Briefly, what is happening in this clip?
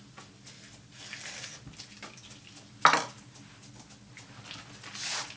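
Kitchen handling noises: dishes and utensils clinking.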